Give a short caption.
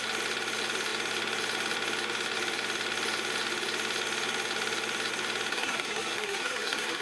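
Movie projector running steadily: the very loud, continuous mechanical noise of its motor and film mechanism, the only sound on a silent home movie.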